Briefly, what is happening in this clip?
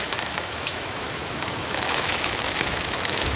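Sleet and small hail pattering steadily, a dense hiss full of fine ticks.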